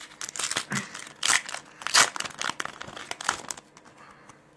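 Foil wrapper of a Yu-Gi-Oh booster pack being torn open and crinkled by hand: a dense run of crackles, loudest about two seconds in, dying away near four seconds.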